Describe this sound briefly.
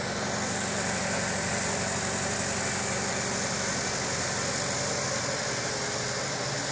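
Engine of a small McCormick Farmall tractor running steadily at low speed as the tractor drives along.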